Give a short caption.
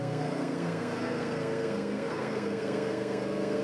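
A 454 cubic-inch big-block Chevy V8 crate engine on an engine dynamometer, making a full dyno pull.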